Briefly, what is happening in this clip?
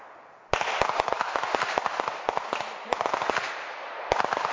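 Pistol shots fired over a pair of chronographs in an ammunition velocity check.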